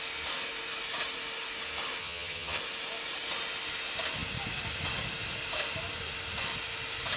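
Steam locomotive hissing steadily as steam escapes, with faint regular beats about every three-quarters of a second; a low rumble comes in about four and a half seconds in.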